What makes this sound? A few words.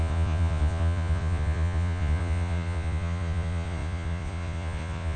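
diesel engine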